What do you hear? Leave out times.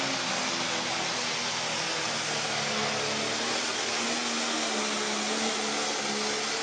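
A pro stock pulling tractor's turbocharged diesel engine running at full power under load as it drags the pulling sled down the track. It gives a steady, loud engine note over a rush of noise.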